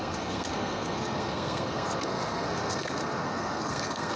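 Wet seaweed squelching and crackling as it is kneaded by hand in a sieve basket under seawater, washing the sand out of it, with water sloshing over a steady rushing noise.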